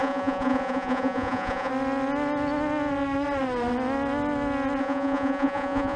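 QAV400 quadcopter's motors and propellers giving a steady buzzing whine, heard through its onboard camera. The pitch dips briefly about three and a half seconds in and comes back up.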